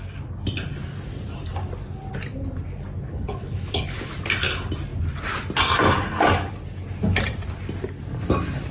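Metal fork scraping and clinking against a ceramic plate while gathering sauced pasta, a run of scattered short scrapes and clinks, loudest about six seconds in.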